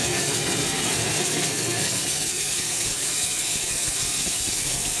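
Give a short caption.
HAITA band sawmill running, its blade cutting lengthwise through a teak log.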